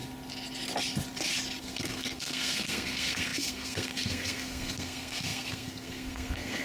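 Paper rustling and crackling in irregular bursts as a printed instruction manual and a loose leaflet are handled and set down.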